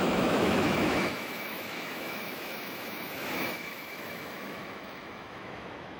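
Eight-car N700-series Shinkansen passing through a station at high speed without stopping: a loud rush of air and wheel noise that builds to a peak, drops suddenly about a second in, surges briefly again as the tail goes by about three seconds in, then fades to a lingering whoosh.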